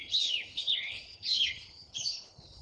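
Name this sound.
bird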